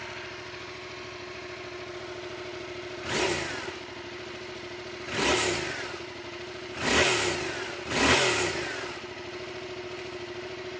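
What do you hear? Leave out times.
Yamaha MT-07's 689 cc CP2 parallel-twin engine on its stock exhaust, idling steadily.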